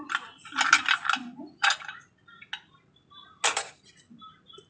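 Abalone shells clicking and clattering against a ceramic plate as they are set out by hand: a scatter of sharp clicks, densest about a second in, with the loudest one about three-quarters through.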